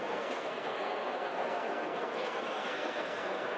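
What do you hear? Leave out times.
A crowd of many voices talking and calling out at once, a steady babble echoing in a large indoor hall.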